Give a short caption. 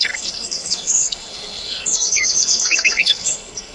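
Small birds singing: a scatter of quick high chirps and short downward-sweeping whistled notes.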